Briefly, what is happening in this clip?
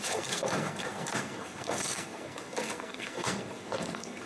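Shiba Inu gnawing on a large rawhide chew bone: an irregular run of sharp clicks and crunches from its teeth working the hard chew.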